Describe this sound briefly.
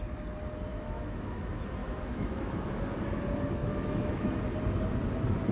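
Tram's electric traction motors whining, the pitch rising slowly and the sound growing louder as it gathers speed, over a steady low rumble.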